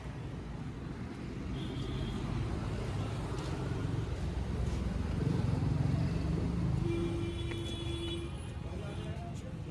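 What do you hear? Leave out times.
Street traffic.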